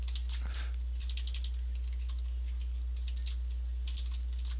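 Computer keyboard typing: scattered key clicks in small clusters, over a steady low hum.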